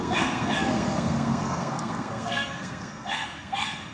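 Baby macaque giving several short, high-pitched cries, calling for its mother. A low rumbling noise runs under the first couple of seconds.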